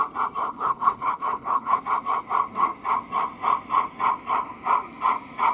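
Chuffing of an O gauge model A1X Terrier steam tank engine's sound unit, the even beats slowing from about six to about three a second as the train slows down.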